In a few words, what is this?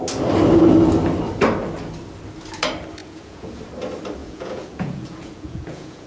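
elevator door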